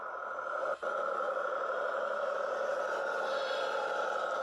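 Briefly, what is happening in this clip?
Radio-controlled Fendt model tractors running, a steady engine-like drone from their small motors and drive, with abrupt jumps in sound a few times where shots are cut together.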